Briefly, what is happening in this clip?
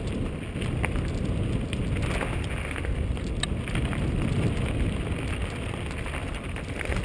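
Mountain bike riding down a dry dirt singletrack: a steady low rumble of tyres and jolting over the trail, with a few sharp rattling knocks from the bike over bumps.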